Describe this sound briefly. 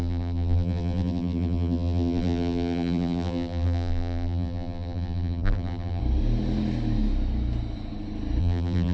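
BMW F30 320i ED's N13 1.6-litre turbocharged four-cylinder engine running at the exhaust, revved up and down several times.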